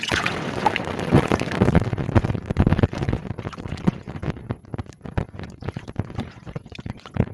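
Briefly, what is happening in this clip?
A dry, dusty clump crumbling and crunching by hand, gritty powder and crumbs pouring and splashing into muddy water.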